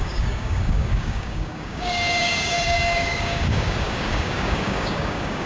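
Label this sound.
train horn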